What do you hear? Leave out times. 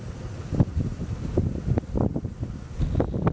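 Wind gusting across the camera microphone: an uneven low rumble that surges and drops irregularly.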